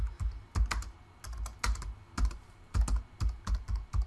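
Typing on a computer keyboard: irregular keystroke clicks, several a second, with short pauses between bursts, as a word is typed out.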